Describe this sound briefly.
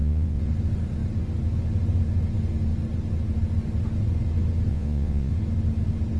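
Diesel truck engine running steadily, a constant low hum with no change in speed.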